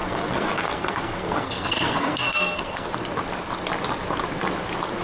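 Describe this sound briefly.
Spicy rice-cake sauce bubbling on an iron griddle, with metal utensils clinking and scraping now and then.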